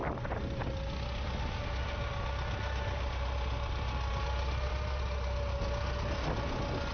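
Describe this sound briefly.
1942 McCormick-Deering International Harvester W-4 tractor's 2.5-litre four-cylinder engine running steadily under load, pulling a two-furrow trailed plough, with a steady whine over the engine note.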